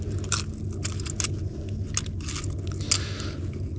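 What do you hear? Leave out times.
Metal fishing pliers clicking and jangling against a lure's treble hooks in irregular sharp ticks as the pliers, snagged in the hooks, are worked free.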